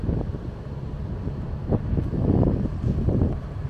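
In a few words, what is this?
boat horn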